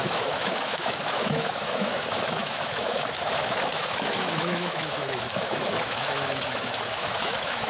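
A mass of fish thrashing and splashing at the surface inside a seine net drawn tight in shallow water: a continuous dense splashing with a few sharper slaps, the loudest about one and a half seconds in.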